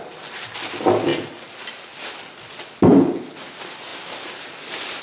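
Plastic shopping bag rustling as spray cans are taken out and set down on a workbench: a sharp knock at the start, a lighter one about a second in, and another sharp knock about two and a half seconds in.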